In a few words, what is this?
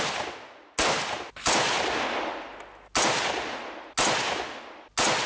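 rifle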